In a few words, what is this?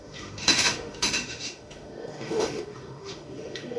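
steel plate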